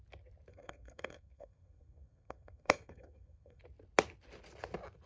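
Scissors cutting through the cardboard backing of a doll box: small ticks and crackles of the card, with two sharp snips about two and a half and three and a half seconds in, followed by rustling of the packaging.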